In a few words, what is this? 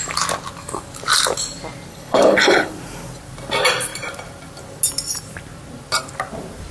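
drinking and cutlery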